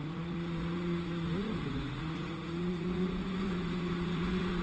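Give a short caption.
Yamaha Waveblaster 701 jet ski's two-stroke twin engine running under way, its revs rising and falling as the throttle is worked.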